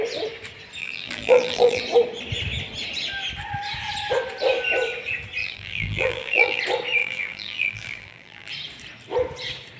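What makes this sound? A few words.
dog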